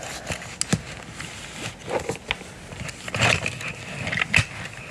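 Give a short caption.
Toy car being handled and wiped with a cloth on a wooden floor.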